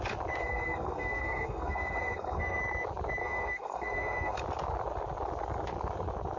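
A car's reverse-gear warning beeper sounding inside the cabin: six even, high beeps about two-thirds of a second apart. It stops near the end with a sharp click, as the shifter is taken out of reverse.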